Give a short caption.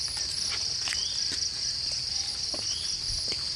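Steady, high-pitched outdoor insect chorus of crickets or similar insects.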